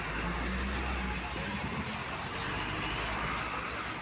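Heavy diesel truck driving past close by, its low engine rumble loudest about a second in. A single sharp knock comes about two seconds in.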